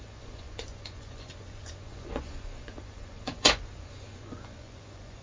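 Light plastic clicks and taps as cassette shell parts and reel hubs are handled on a cutting mat, with a sharper clack about three and a half seconds in. A faint steady low hum runs underneath.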